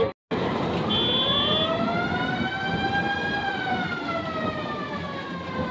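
A siren wailing: one slow rise in pitch and fall again over about five seconds. A short high beep sounds about a second in.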